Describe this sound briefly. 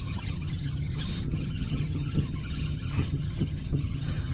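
Wind rumbling on the camera microphone and water against a kayak hull while a hooked redfish is fought on rod and reel.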